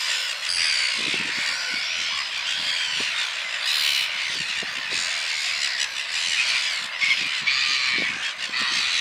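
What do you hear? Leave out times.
A large gull colony calling: a continuous chorus of many overlapping short, high calls.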